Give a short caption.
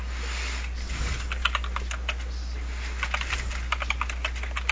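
Computer keyboard typing in irregular bursts of keystrokes, over a steady low hum.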